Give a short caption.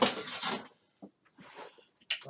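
Irregular clatter, knocks and rustling of tools and small parts being picked up, moved and set down on a workbench.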